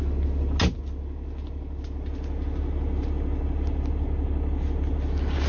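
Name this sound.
cabinet door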